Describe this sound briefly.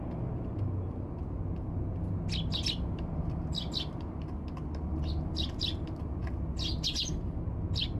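Eurasian tree sparrows giving short, high chirps in scattered clusters, over a steady low background rumble.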